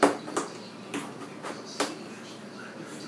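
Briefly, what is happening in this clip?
Cardboard box knocking and crackling as a cat moves and paws inside it.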